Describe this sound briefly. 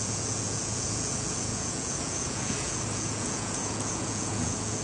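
Crickets chirping in a steady, high, evenly pulsing chorus.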